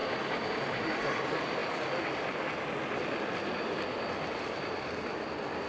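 Model steam locomotive and its carriages running along the layout track, a steady rolling train noise without a clear beat.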